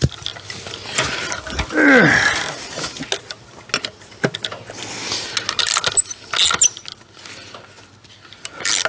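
Ratchet wrench clicking in short runs as nuts are tightened on bolts through two 2x6 boards clamping fence wire, for a homemade fence stretcher. About two seconds in there is a loud short squeal that falls in pitch.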